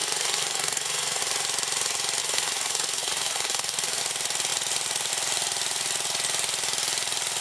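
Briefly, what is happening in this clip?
Briggs & Stratton 8 hp single-cylinder engine running steadily, belt-driving an alternator that is powering two lights.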